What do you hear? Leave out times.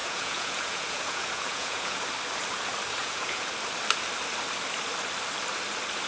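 Small woodland creek running over a shallow riffle: a steady rush of flowing water.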